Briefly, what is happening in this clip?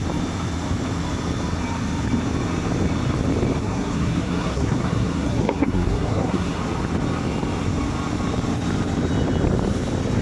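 Parasail tow boat's engine running steadily at speed, with wind buffeting the microphone.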